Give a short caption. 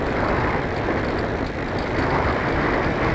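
Steady rushing wind noise over the onboard camera of a Bixler II Sport RC plane in flight.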